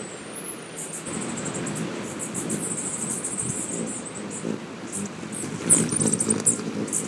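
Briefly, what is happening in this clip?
Hummingbirds, a male Costa's among them, hovering close with a low whirring hum of their wings and high thin chips and twitters.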